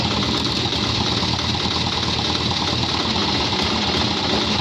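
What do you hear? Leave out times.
Hydraulic log-splitting machine running steadily, a continuous even drone.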